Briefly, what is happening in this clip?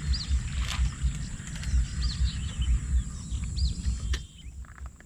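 Wind buffeting the microphone with small birds chirping in the background, and two sharp clicks.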